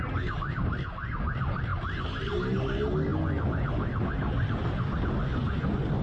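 Police motorcycle siren on a fast yelp, rising and falling about four to five times a second over the motorcycle's engine and wind noise. The siren fades out about four seconds in, leaving engine and wind.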